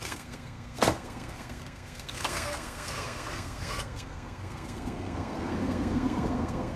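A golf cart's fabric side curtain being unsnapped and pulled off: a sharp snap about a second in, the loudest sound, then the curtain rustling and flapping as it comes free.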